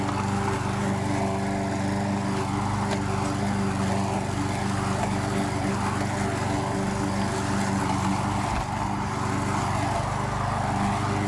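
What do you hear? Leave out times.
Troy-Bilt push lawn mower's single-cylinder gas engine running steadily at a constant pitch while cutting tall grass, heard close up from the mower's handle.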